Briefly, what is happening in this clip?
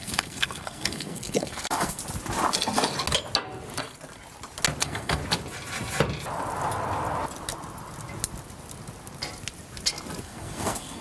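Kitchen utensils clinking, tapping and scraping in food preparation, a string of short knocks at uneven intervals.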